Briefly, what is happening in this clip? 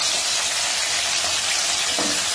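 Rui (rohu) fish steaks sizzling steadily as they fry in hot oil in a non-stick kadai, with scattered short scrapes and taps of a wooden spatula against the pan as the pieces are turned over.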